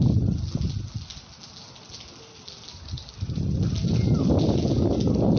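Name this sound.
wind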